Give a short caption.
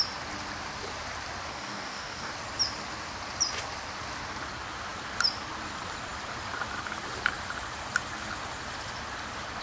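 Common kingfisher calling: short, high, sharp notes, some single and some in quick runs of three or four, repeated irregularly over a steady background hiss.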